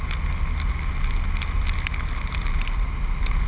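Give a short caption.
Truck driving along a road at speed: a steady low rumble of engine and road noise, with frequent small clicks and rattles.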